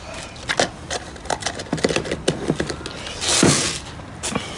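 Scattered light clicks and taps of handling the mixing bowl and utensils at the table, with one short rush of noise about three and a half seconds in.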